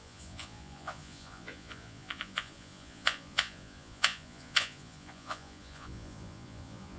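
About a dozen sharp, irregular clicks from handling a hot glue gun and a small clear plastic box, the loudest coming in the middle, over a faint low hum.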